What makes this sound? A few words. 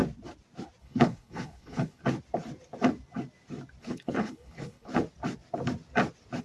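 rivet tool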